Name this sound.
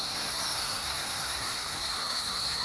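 drone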